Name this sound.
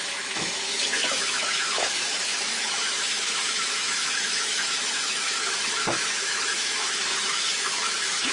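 faucet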